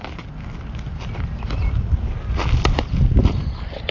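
Low rumble of wind on the microphone, with a few short sharp clicks and knocks, the clearest about three seconds in.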